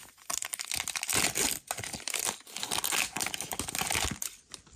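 Foil Pokémon booster pack wrapper crinkling and tearing open by hand, a run of irregular crackles that fades out near the end.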